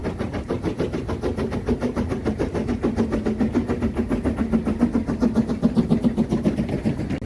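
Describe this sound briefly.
Saxon VI K narrow-gauge steam locomotive 99 1715-4 chuffing in quick, regular exhaust beats as it approaches hauling its train. The beats grow louder as it nears.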